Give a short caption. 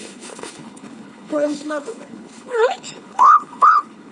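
A young child's playful high-pitched voice without words.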